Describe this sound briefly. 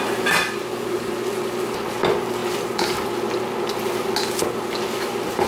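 A spatula tossing sauced cauliflower in a steel wok, giving irregular clinks and scrapes against the metal, about nine in all. Under them is a steady buzzing hum from the induction cooktop.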